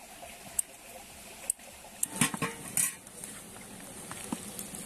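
Scattered light clinks and knocks of a knife and food against metal bowls as food is handled, a small cluster of them about halfway through.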